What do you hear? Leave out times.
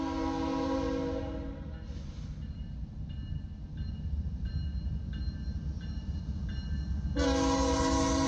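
Air horn of a CSX diesel freight locomotive sounding five blasts, the fourth shorter than the rest, as the train approaches a road grade crossing. A low engine and wheel rumble builds underneath.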